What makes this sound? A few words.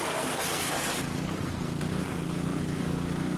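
pressure washer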